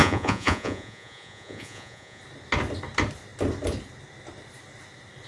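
Spatula scraping and knocking against a nonstick frying pan while stirring thick white sauce, in two bursts of quick strokes: one right at the start and one about three seconds in.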